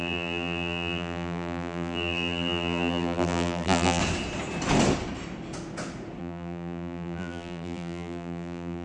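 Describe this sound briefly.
SkyTrain suspended monorail car standing with its doors open, its onboard equipment humming steadily.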